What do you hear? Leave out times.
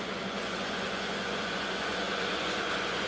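Engine of a Terex BT4700 boom-truck crane running steadily as it swings a suspended redwood log.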